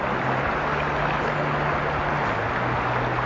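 Steady rush of flowing stream water.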